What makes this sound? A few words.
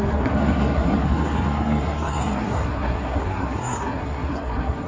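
traffic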